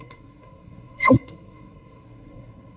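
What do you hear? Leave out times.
Computer keyboard and mouse being used.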